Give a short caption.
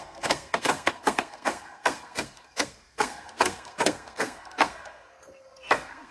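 Hammering.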